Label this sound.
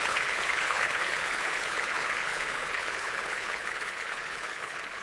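audience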